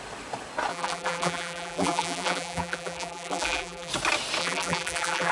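Irregular light clicks and taps of hands on a car's dashboard buttons and touchscreen. There is one sharper click about two seconds in and a quicker run of clicks in the last two seconds.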